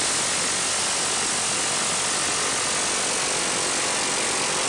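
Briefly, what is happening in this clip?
UH-1Y Venom's twin-turbine engines and rotor running, a steady loud rush of noise heard inside the cabin.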